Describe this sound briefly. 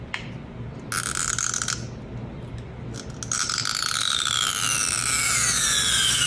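Silicone stretch-release adhesive tapes under an iPhone 12 Pro Max battery squealing as they are pulled out. There are two long squeals, each falling steadily in pitch as the tape stretches.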